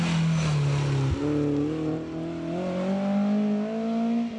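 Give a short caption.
A series of historic rally cars, among them a Porsche 911 with its flat-six and an MG Metro 6R4 with its V6, driven hard past one after another, engines revving up and dropping back repeatedly through gear changes and corners.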